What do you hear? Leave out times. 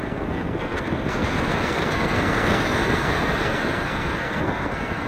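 Airflow rushing over the microphone of a camera mounted on an RC glider in flight, a steady wind roar that swells and eases with airspeed.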